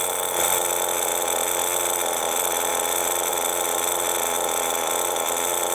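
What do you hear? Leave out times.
Veco .21 two-stroke glow engine of a model RC buggy running steadily at an even speed, its note holding one pitch without revving.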